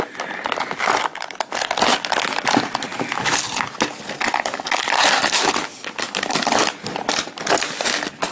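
Hands tearing open a cardboard LEGO set box, then handling the plastic bags of bricks inside: a run of irregular crackles, rustles and crinkling.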